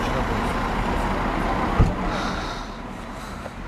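Steady outdoor noise with a single sharp thump about two seconds in, after which the noise quietens.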